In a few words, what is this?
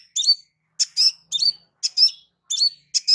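sunbird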